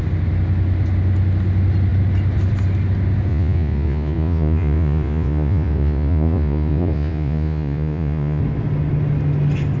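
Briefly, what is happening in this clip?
Hino bus's diesel engine and road noise droning steadily inside the passenger cabin while under way.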